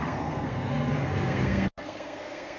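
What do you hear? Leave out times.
A motor vehicle engine running steadily.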